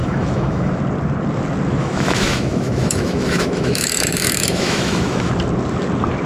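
Fly reel's click-and-pawl drag buzzing in short runs as a hooked trout pulls line, the longest and loudest about four seconds in, over a steady low rush.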